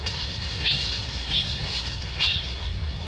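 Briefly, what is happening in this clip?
A bird calling repeatedly.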